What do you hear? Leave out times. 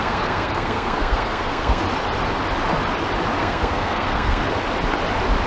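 Steady rushing of a shallow, fast-flowing stream over stones.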